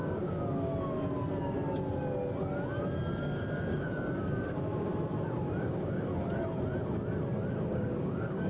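Police car siren wailing in slow rising and falling sweeps, switching to a fast yelp about five and a half seconds in, over steady engine and road noise from the pursuing cruiser.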